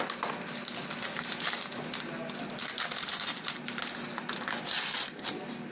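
Crinkling of a packet of gelatin dessert powder being handled and emptied into a bowl: a run of irregular crackles.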